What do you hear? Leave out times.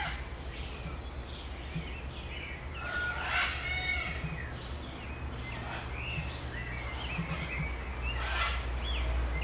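Birds calling.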